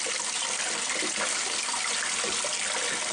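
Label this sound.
faucet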